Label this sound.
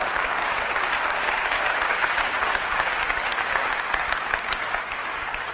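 audience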